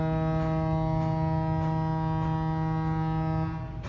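A long, steady horn blast held at one pitch, cutting off near the end.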